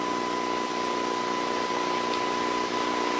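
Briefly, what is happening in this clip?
Steady hiss of an old videotape soundtrack with a steady high whine and a low hum underneath, unchanging throughout; no other sound comes through.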